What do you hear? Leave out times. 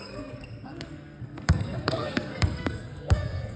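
Basketball bouncing on a gym floor, sharp irregular bounces, among children's voices.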